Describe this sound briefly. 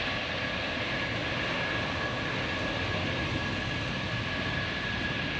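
Large jet aircraft's turbofan engines running with a steady rushing noise and a high whine.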